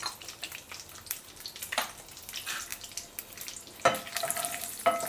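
Cashews and raisins sizzling faintly in ghee in a nonstick pan, with small crackles. From about three and a half seconds in, a wooden spatula starts stirring and knocks against the pan, giving a few sharp knocks with a short ring.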